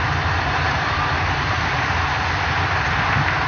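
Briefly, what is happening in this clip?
Shantui DH17C2 bulldozer's diesel engine running steadily with a low rumble while it pushes dirt, other heavy machinery working alongside.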